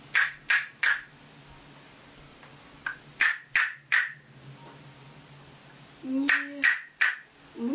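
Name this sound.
voice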